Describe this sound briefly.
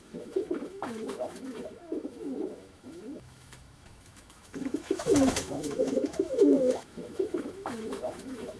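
Domestic pigeons cooing in three bouts.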